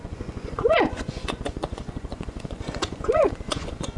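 A woman's voice giving two short, high-pitched calls that rise and fall, coaxing a pet, with a few light clicks and rustles in between.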